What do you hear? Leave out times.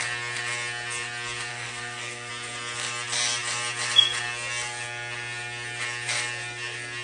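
Corded electric hair clippers running with a steady buzz while cutting hair short.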